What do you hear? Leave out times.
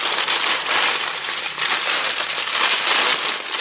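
Thin clear plastic bag crinkling and rustling without pause as hands handle it and draw a woven scarf out of it.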